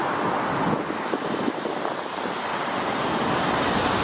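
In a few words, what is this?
road traffic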